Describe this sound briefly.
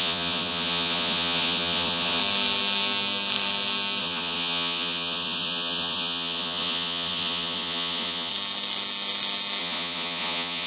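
AC TIG welding arc on aluminium pipe, a steady electric buzz with hiss.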